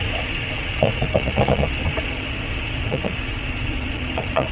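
Silicone spatula stirring and scraping a thick flour roux with onions and garlic in a square copper-coloured pan, a run of soft scrapes and clicks. About four seconds in come a few sharp clicks, the loudest a single knock just before the end.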